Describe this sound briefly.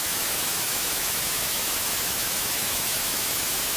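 Loud, steady static hiss, a fault in the microphone audio feed. It switches on abruptly.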